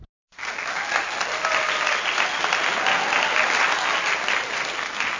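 Applause from a crowd, a dense patter of many hand claps that starts suddenly about half a second in after a moment of silence.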